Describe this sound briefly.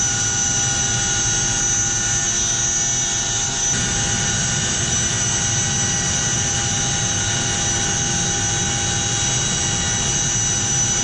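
CH-47 Chinook's twin turbine engines and tandem rotors running steadily, heard from inside the cargo cabin with the rear ramp open: a steady whine at several pitches over a heavy low rotor drone.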